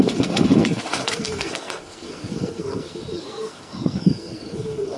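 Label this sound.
pigeon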